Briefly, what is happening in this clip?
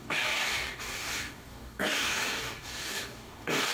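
A man breathing hard while lifting heavy dumbbells.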